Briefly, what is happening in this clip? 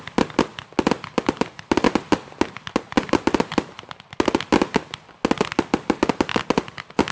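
Professional display fireworks.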